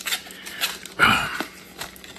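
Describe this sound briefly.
A white cardboard box being handled and pried open by hand: paperboard flaps rubbing and scraping.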